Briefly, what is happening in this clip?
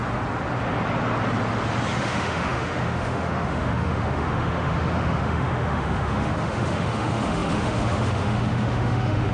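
Street traffic: a steady mix of car and truck engines running at low speed with tyre noise.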